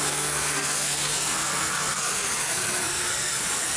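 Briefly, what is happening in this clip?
Rectavit contact adhesive sprayed from a pressurised canister through a hose-fed spray gun, its trigger held open for one continuous pass: a steady, even hiss.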